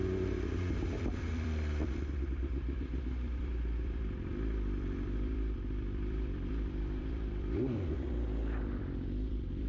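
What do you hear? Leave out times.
BMW S1000RR inline-four sport bike engine running under way.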